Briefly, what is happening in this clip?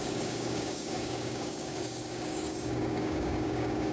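Compressed-air paint spray gun hissing as it sprays clear coat, over the steady hum of an air compressor motor.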